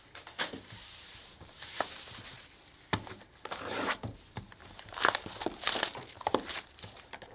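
Hands tearing open a sealed Topps Star Wars Signature Series trading-card box: cellophane wrap and cardboard tearing and crinkling in irregular rustles, with a sharp tap about three seconds in.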